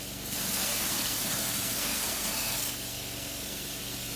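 Pressure washer running: a steady engine hum under the hiss of the wand's high-pressure water spray. The spray grows louder about half a second in and eases back about three seconds in, while fresh water flushes the soap line.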